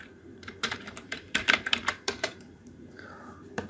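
Typing on a computer keyboard: a quick run of keystrokes through the first two and a half seconds, then a couple more near the end as the command is entered.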